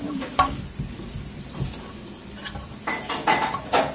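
Clinks and clatter of dishes and utensils: a couple of light knocks, then a burst of clattering about three seconds in.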